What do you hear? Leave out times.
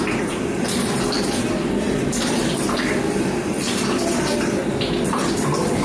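Warm salt water streaming and dripping from a man's nostrils into a bucket as he expels it through the nose in the yogic cleansing practice shitkrama, with a few louder spurts and splashes at irregular intervals.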